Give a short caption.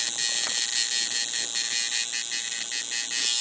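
Electric tattoo machine buzzing steadily on skin.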